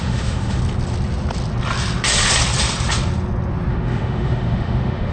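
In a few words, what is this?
truck engine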